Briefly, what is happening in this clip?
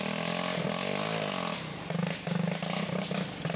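Dirt bike engine revving up and down unevenly as the bike struggles on a muddy trail.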